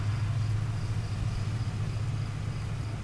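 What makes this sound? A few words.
insects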